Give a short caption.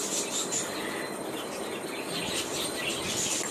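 Steady background hiss.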